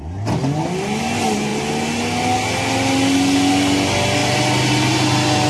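SUV engine revving hard under load to pull a stuck vehicle. It starts about half a second in, climbs in pitch for a couple of seconds and then holds steady at high revs.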